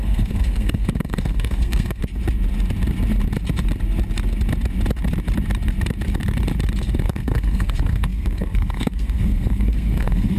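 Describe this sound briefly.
SEAT Ibiza rally car's engine running hard, its pitch rising and falling as the car is driven flat out on dirt, heard from inside the cabin as a loud, heavy rumble with constant knocks and rattles.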